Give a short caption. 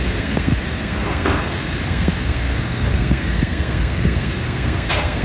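Steady hiss and low rumble of gas-fired kiln burners, with scattered metal clanks and knocks.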